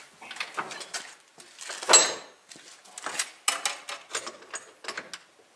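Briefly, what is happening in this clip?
A steel snowmobile handlebar being handled on a workbench and clamped in a bench vise: a run of metal clunks and scrapes.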